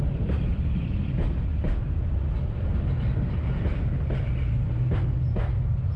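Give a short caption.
Vietnam Railways freight train of container flatcars and boxcars rolling past close by: a heavy steady rumble.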